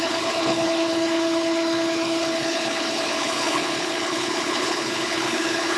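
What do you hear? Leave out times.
Cram-A-Lot DB-60-LU vertical baler's hydraulic power unit, a 10 HP electric motor driving the pump for the 6-inch ram cylinder, running with a steady whine.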